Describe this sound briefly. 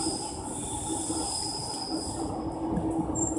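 Electric train running on the elevated tracks, with a steady low hum.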